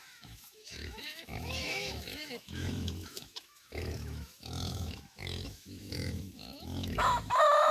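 Pigs grunting repeatedly in short low bursts. Near the end a rooster crows, one loud drawn-out call that steps up in pitch and then holds steady for over a second.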